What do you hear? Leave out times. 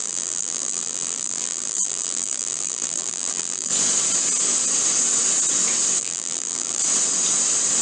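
Kitchen tap running steadily into a stainless steel sink, a constant hiss of water as hands are washed under the stream.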